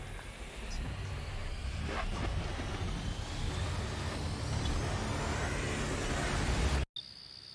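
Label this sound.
mobile phone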